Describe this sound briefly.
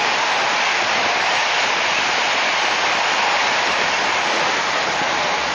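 Express passenger train rushing past at speed right beside the platform edge: a loud, steady rush of wind and wheel noise.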